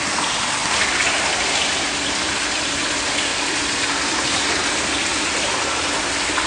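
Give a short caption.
Steady rush of running water, with a faint steady hum underneath.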